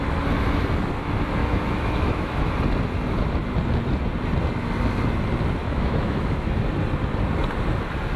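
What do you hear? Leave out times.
Honda Shine 125 motorcycle's single-cylinder engine running steadily at cruising speed, heavily masked by wind rushing over the microphone. A steady engine hum comes through at times.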